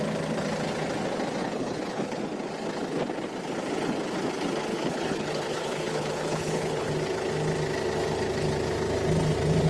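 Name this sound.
forklift engine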